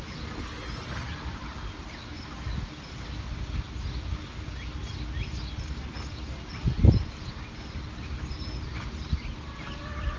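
Open-air ambience with a steady low rumble, faint bird chirps and the soft, scattered hoofbeats of a horse working on sand at a distance. One heavy low thump about two-thirds of the way through is the loudest sound.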